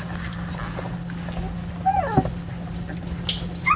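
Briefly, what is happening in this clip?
Three-week-old Samoyed puppies whimpering.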